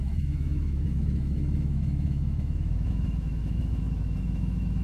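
Harley-Davidson motorcycle's V-twin engine running steadily at low speed through a tight, leaned-over U-turn, a deep and even engine sound.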